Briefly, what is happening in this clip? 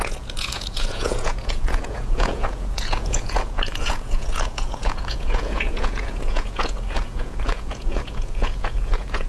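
Close-miked eating of braised whole shrimp: crunching through the shells and chewing, with many sharp crunches throughout.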